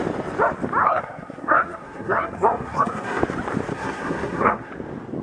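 Sled dogs in harness giving short high yips and whines, about half a dozen calls, over a steady rushing noise.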